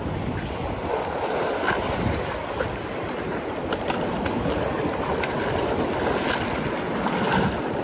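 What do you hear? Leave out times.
Sea surf washing and breaking on a rocky shore, with wind on the microphone.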